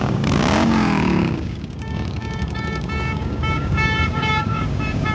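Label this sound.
motorcycle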